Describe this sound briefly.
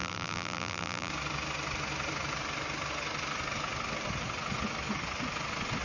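An engine idling steadily, a constant low hum.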